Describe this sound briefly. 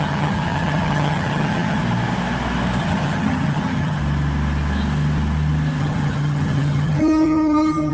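Virgin Trains Class 221 Super Voyager diesel-electric unit pulling into the platform, its underfloor diesel engines humming steadily.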